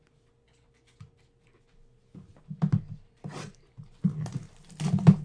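Cardboard trading-card hobby box handled on a table: a run of irregular knocks, thumps and scrapes starting about two seconds in, loudest near the end.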